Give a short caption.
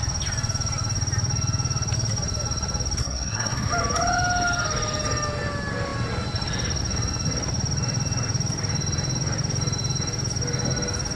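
Outdoor rural ambience.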